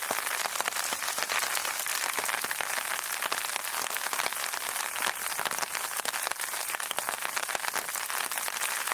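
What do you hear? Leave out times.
Steady rain falling, a dense patter of many small drops.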